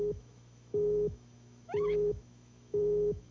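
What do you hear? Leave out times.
Countdown beeps on a TV commercial's station leader.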